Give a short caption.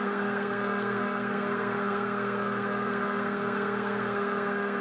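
Steady whirring hum of a kitchen appliance's fan motor, unchanging throughout, with a few faint light ticks now and then.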